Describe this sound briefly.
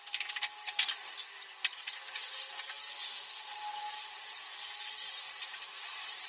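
Polystyrene float rubbed over a fresh lime plaster wall: a scratchy, gritty scraping, as small stones left in the lime scratch the surface.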